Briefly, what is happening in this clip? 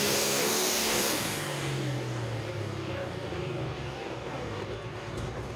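International 'Hyper Harvester' pulling tractor's turbocharged diesel engine running at full throttle while hauling the sled, with a high whine climbing in pitch.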